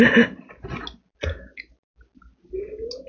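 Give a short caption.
Man chewing chicken with his mouth close to the microphone.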